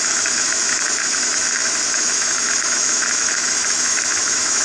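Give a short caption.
Steady in-flight cabin noise of an RV-9A light aircraft.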